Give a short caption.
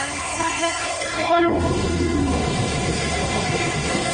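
Indian Railways diesel multiple unit (DEMU) approaching: a low diesel rumble builds.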